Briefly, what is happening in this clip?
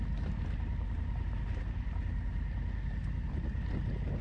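Adventure motorcycle running steadily on a ride, with wind rumbling on the onboard microphone and a thin steady whine.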